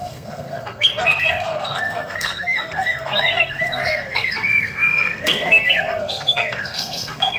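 Caged laughingthrushes singing a fast, continuous run of whistled, warbling notes that sweep up and down. One sharp click about five and a half seconds in.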